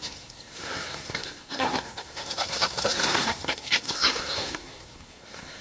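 A dog panting close by, a run of quick open-mouthed breaths that grow louder in the middle and ease off toward the end.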